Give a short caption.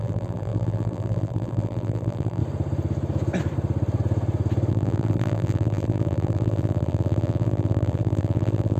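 Motor scooter engine running while it is ridden along a rough country road, its note swelling and easing as the throttle is worked.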